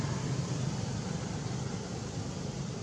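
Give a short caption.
Steady outdoor background noise: a low rumble with a hiss over it, even in level, with no distinct calls or knocks.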